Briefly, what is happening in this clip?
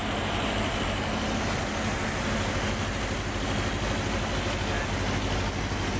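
Powercity marine diesel generator running steadily, a continuous engine drone with a low hum.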